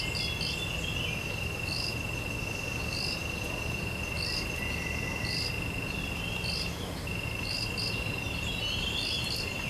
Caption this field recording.
Birds singing, face the woods, Zoom H2n MS+ XY